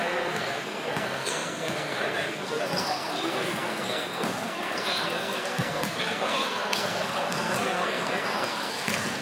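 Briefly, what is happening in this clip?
Hubbub of many voices echoing in a large gymnasium.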